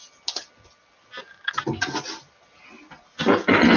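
Comic books in plastic sleeves being handled and put down: scattered clicks and crinkling, with a louder burst of rustling and knocks near the end.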